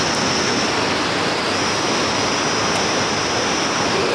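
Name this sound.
stream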